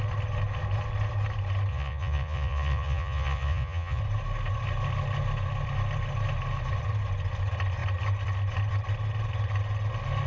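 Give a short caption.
Camaro race car's engine running at low, even revs, heard from inside the cabin as a steady deep drone with no hard revving.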